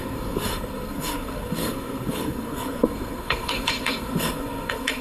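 Honeybees buzzing faintly around an opened wooden box hive while honeycomb is handled. In the second half come about half a dozen sharp clicks in quick succession.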